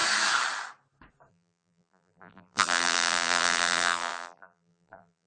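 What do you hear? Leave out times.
Electric mini chopper whirring in two pulses as it minces onion.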